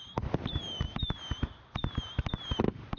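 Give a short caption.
Fireworks finale recorded from the launch platform: a rapid, unbroken barrage of shells launching and bursting overhead, bang after bang with crackle.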